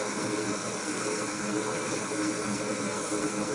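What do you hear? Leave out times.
A steady hiss with a faint hum underneath, unchanging throughout.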